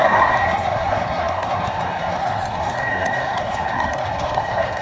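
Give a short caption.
HO-scale model train running past, its locomotives' TCS WOW sound decoder playing diesel engine sound over the whir of the motors and the rolling of the wheels on the track.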